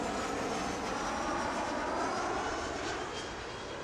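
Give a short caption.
Boeing 737-400's twin CFM56-3 turbofan engines on landing approach, flying past.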